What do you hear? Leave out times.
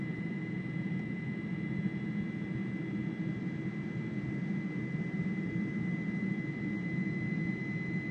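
Cabin noise of a Boeing 747-400 at climb power after takeoff, heard beside the wing engines: the turbofans' steady drone and airflow rush, with a thin high whine above them.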